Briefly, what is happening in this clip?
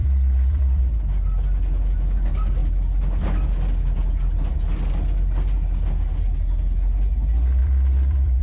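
Old 4x4 truck's engine and drivetrain running as it drives over rough ground, heard from inside the cab. A loud low drone shifts in pitch several times as the throttle and speed change.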